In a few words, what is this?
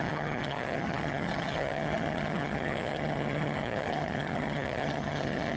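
traffic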